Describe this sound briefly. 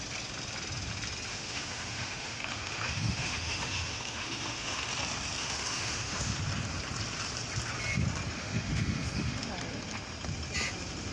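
Toyota Land Cruiser SUVs running at low speed as they pull in and manoeuvre.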